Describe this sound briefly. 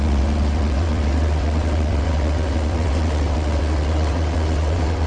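Large band saw running steadily with a loud, deep hum as its blade cuts a wide wooden slab.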